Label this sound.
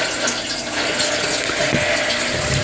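fork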